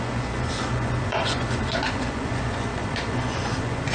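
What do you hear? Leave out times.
Paper strips and a cardboard form being handled and pressed together with a hot glue gun, giving irregular light clicks and taps.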